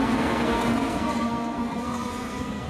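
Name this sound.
train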